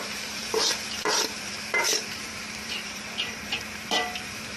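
Cooked rice being tipped into a steel pot and spread with a metal slotted spoon: several short scrapes and knocks of the spoon against the pot.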